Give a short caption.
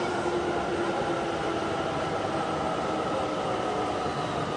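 Electric limited express train pulling into an underground station platform, its motor whine falling slowly in pitch as it brakes over the rumble of wheels on the rails.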